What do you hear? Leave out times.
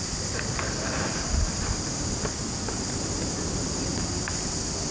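Steady high-pitched insect chorus, a continuous shrill drone.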